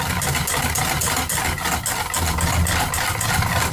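Hand whisking in a stainless steel bowl: the wire whisk beats a wet mix of curd, sugar and oil, its tines clicking against the metal in a rapid, even rhythm of several strokes a second.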